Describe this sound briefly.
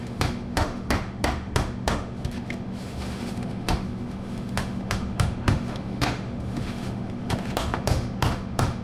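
A slab of set dalgona (Korean honeycomb sugar candy) being struck and broken up with an ice-cream scoop in a steel tray.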